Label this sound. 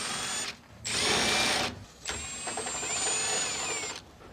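cordless drill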